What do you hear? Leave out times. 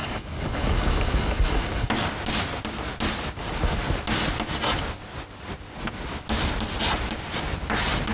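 Chalk writing on a blackboard: faint, scattered taps and scratches of the chalk as symbols are written.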